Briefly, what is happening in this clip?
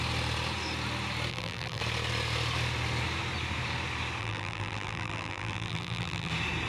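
Tractor diesel engines running, a steady low drone.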